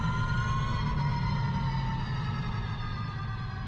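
Onboard sound of a self-driving electric race car at speed: a high, many-toned electric drivetrain whine, its pitch drifting slightly lower, over low road and wind rumble, fading out gradually.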